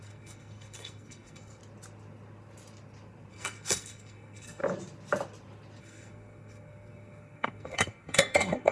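Light kitchen clatter of utensils and dishes handled on a countertop: a few separate knocks and clinks partway through, then a quick, louder cluster of clatter near the end, over a steady low hum.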